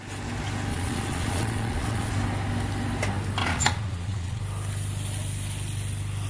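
A motor running steadily with a low, even hum. Two sharp clicks come a little past three seconds in and just before four seconds in; the second is the loudest sound here.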